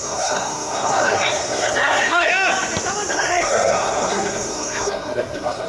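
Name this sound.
football players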